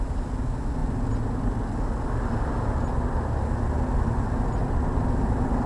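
Car engine idling with a steady low rumble, heard from inside the stationary car.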